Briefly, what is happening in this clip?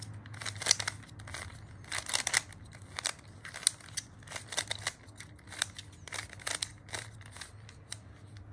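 Plastic Rubik's cube being turned by hand.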